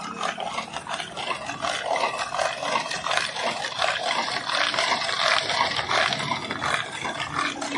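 Steel canister being twisted back and forth in a wooden tub packed with ice chunks: a continuous rough grinding and scraping of ice against metal and wood, with rattling of the chunks. The drink inside the canister is being chilled.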